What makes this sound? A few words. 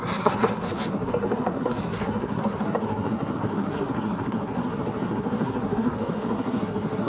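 boat engine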